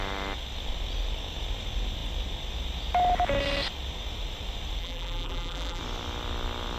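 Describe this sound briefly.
Vintage tabletop radio being tuned across the dial: a steady hiss of static over a low hum, broken by held whistling tones between stations.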